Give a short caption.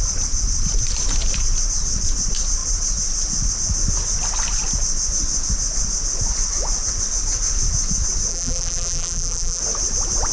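Steady high-pitched drone of insects.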